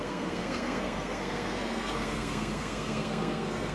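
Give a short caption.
Steady rushing of surf with wind buffeting the microphone.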